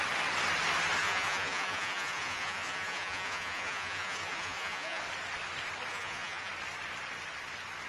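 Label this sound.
crowd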